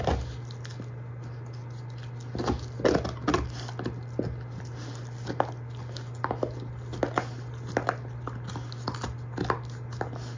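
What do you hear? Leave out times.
German shorthaired pointer gnawing on a beef soup bone: irregular crunches and cracks of teeth on bone, with wet chewing, often several in quick succession, over a steady low background hum.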